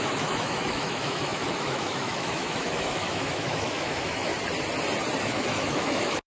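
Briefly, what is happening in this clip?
River rapids rushing over rocks.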